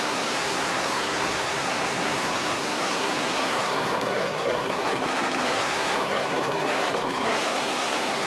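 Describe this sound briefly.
Freefall wind rushing over a helmet camera's microphone, loud and steady.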